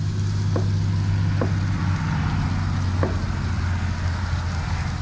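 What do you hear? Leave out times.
A steady low engine hum under the hiss of food sizzling in a pan, with a few light clicks of utensils.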